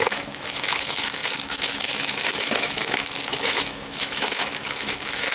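Thin plastic packaging and PVA bags crinkling and rustling as they are handled and a bag is pulled out, with dense sharp crackles and a brief lull about three and a half seconds in.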